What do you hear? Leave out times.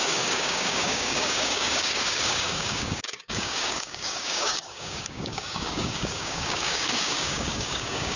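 Wind blowing hard across the microphone over ocean water and waves.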